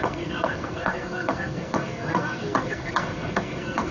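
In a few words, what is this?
knocking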